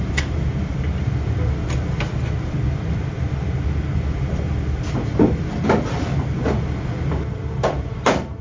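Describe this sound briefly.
A hammer striking the steel rear quarter panel of a Nissan Bluebird body shell: a few scattered knocks.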